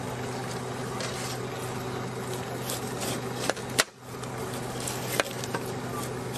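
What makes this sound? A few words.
street ambience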